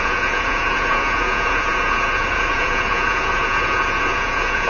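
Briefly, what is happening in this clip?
Steady hiss of band noise from a six-metre amateur radio receiver in upper-sideband mode, heard between transmissions with no station talking. It is even and unbroken, cut off sharply above the voice range.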